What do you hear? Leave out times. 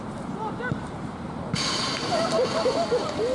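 Voices calling out across an outdoor football pitch.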